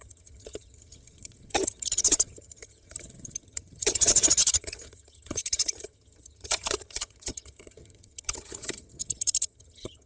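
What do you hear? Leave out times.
Small bird pecking and rummaging among sunflower seeds in a plastic-bottle feeder: irregular sharp taps and seed rattles against the plastic.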